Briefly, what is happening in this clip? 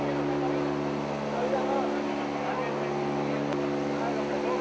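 Steady engine drone made of several held tones, heard from inside a vehicle cabin, with people talking over it.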